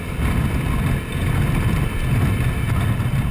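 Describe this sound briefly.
Honda Forza 125 scooter's single-cylinder engine moving off from slow traffic and riding along.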